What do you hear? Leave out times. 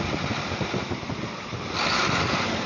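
Mitsubishi Fuso 220 PS truck diesel engine running steadily and smoothly, its injection-pump timer repaired so that the metallic tek-tek knock from the timer is no longer there. The running noise swells briefly a few times.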